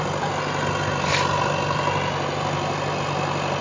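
Diesel engine of a JCB backhoe loader running steadily at low revs while the loader arm swings round to load earth into a tractor trolley, with a short hiss about a second in.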